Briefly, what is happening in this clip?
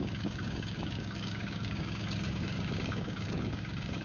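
1975 Chevrolet C65 grain truck's 366 cubic-inch gasoline V8 idling steadily.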